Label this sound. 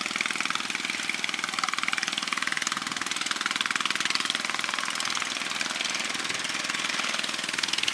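boat engine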